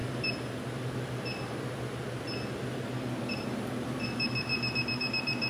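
Inficon TEK-Mate refrigerant leak detector ticking with a short beep about once a second, then from about four seconds in beeping rapidly, about six a second, as it goes into alarm. The detector was bumped, so this is a false alarm rather than a leak hit. A steady low hum runs underneath.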